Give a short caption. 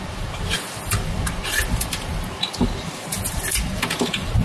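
Rough Rider pocket knife whittling a pine stick.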